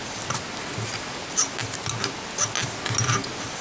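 Small handling clicks of fly tying: a scattered run of light, sharp ticks as mylar tinsel is wrapped back over itself on a hook held in a fly-tying vise, starting about one and a half seconds in.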